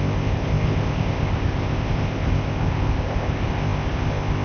Dover, Dover, Vereinigtes Königreich - Dover ferry terminal
Dover ferry terminal, lorries, PA announcements for DFDS departure. Ambisonic recording, converted to binaural. Use of headphones recommended.
Zoom H3-VR